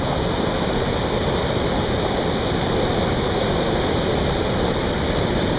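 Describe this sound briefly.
Muddy floodwater of a flash flood rushing steadily down a normally dry rambla (stream bed) and pouring over a broken, undercut concrete road ford.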